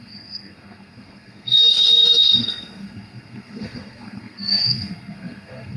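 A shrill, steady whistle-like tone over a hiss, lasting about a second, starting one and a half seconds in and the loudest sound here, with short rising high squeaks, one about half a second in, a louder one about four and a half seconds in and another at the very end.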